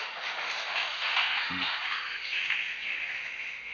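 Audience applauding, a dense clatter of clapping that thins out near the end.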